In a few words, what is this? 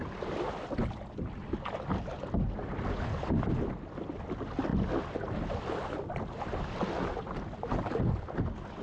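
kayak paddle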